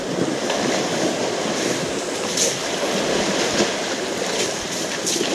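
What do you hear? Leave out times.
Water splashing and sloshing as a herd of African elephants wade and drink in shallow water, with a few brief sharper splashes.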